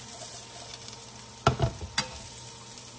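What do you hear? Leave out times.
Green beans and garlic sizzling in hot oil in a nonstick frying pan as they are stir-fried, the sizzle fading away over the first two thirds.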